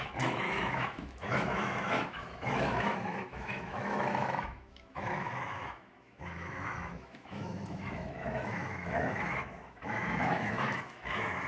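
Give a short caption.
Dogs growling in play while they tug a plastic ring toy between them.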